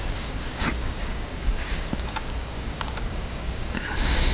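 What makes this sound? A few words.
computer mouse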